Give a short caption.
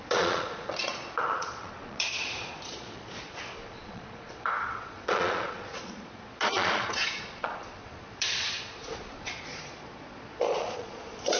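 Large knife chopping through raw tuna loin onto a wooden cutting board.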